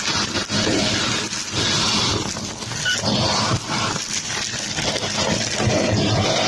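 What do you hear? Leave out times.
Shark vacuum cleaner running over carpet, sucking up a pile of fluff, popcorn kernels and craft bits, with many clicks and rattles as the hard pieces go up the nozzle. The sound swells and drops as the nozzle works into the pile.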